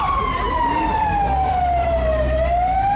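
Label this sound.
siren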